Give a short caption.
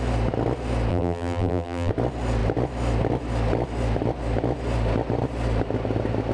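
Loud engine of a truck or tractor pulling vehicle running steadily with a rapid pulsing beat.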